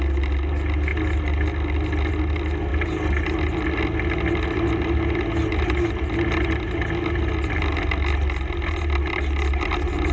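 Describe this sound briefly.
Honda ATV engine running steadily as the machine rides along a dirt trail, picked up close by a camera mounted on the quad.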